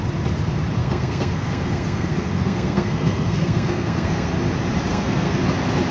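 Railway baggage car and coaches passing close by at speed, steel wheels running on the rails in a steady noise that grows slightly louder toward the end.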